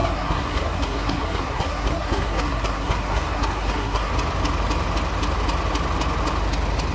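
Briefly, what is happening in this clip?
Class 37 diesel locomotive engine working.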